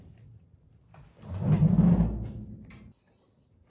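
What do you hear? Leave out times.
Firewood being loaded into a wood cookstove's firebox.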